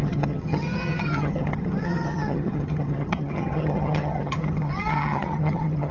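Cabin noise inside a four-engined Airbus A340-300 rolling along the runway just after landing: a loud, steady low rumble of the wheels and airframe with a steady engine hum. Brief high-pitched voice calls, like a small child's, sound over it about every second or two.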